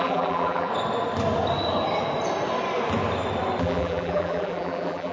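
Basketball bouncing on a hardwood court, with a few short high squeaks of players' shoes, in the echo of a large sports hall.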